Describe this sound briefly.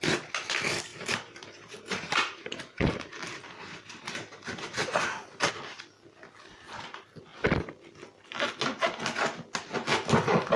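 Knife slitting packing tape and plastic stretch wrap on a cardboard shipping box, with irregular scraping, tearing and crinkling as the cardboard flaps are worked open, and a few dull knocks of the box being handled.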